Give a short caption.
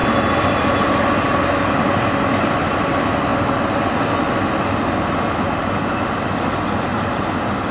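Diesel engine of a DR1A diesel multiple unit running steadily as the train pulls away and recedes.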